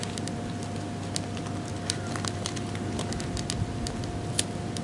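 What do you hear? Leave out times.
Mating Japanese rhinoceros beetles making faint, scratchy crinkles and clicks in irregular clusters over a steady low hum.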